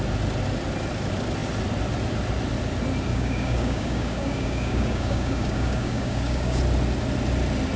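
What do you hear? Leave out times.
Low, steady rumble of a car's engine and tyres heard from inside the cabin while it moves slowly in traffic.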